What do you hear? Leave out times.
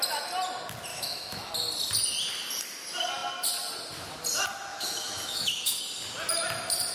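A basketball being dribbled and bounced on a hardwood court, with players' voices calling out, in a large indoor sports hall.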